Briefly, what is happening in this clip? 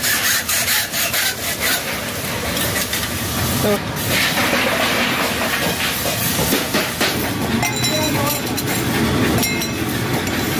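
Loud, continuous metalworking-workshop clatter: a steady din packed with short metallic clicks and knocks, with voices faintly in the background.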